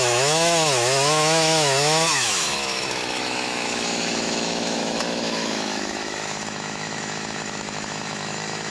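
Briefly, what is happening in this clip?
Two-stroke chainsaw at full throttle cutting a white pine, its pitch sagging and recovering several times as the bar loads up in the cut.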